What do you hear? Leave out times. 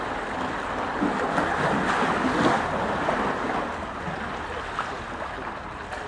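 Water splashing and churning as two young polar bears wrestle in a pool, with a jet of water pouring into it.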